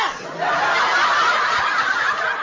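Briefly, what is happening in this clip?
People laughing and snickering, beginning with a loud outburst and going on as a dense stretch of laughter.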